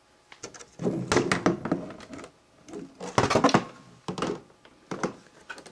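Clear acrylic computer case being opened by hand: a series of plastic knocks and scrapes in several short clusters, with quiet gaps between them.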